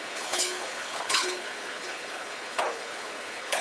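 Four short clinks and knocks of kitchen utensils and cookware being handled, over a steady hiss.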